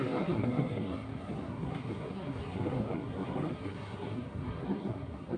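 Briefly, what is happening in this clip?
Motorcycle running at low road speed, with wind rumbling and fluttering on the microphone.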